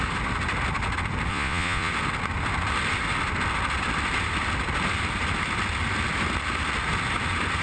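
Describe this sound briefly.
Loud, steady rush of freefall wind buffeting a helmet-mounted camera's microphone during a skydive.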